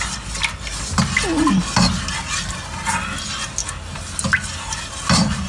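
Silicone spatula stirring sugar syrup in a pot, with a few sharp knocks against the pot, the loudest about two seconds in and a little past five seconds in.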